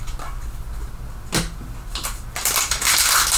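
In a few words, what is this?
card pack wrapper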